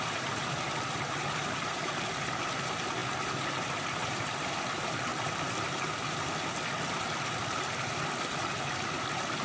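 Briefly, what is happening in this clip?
Shallow rocky stream running steadily over a small cascade between stones, an even splashing and trickling.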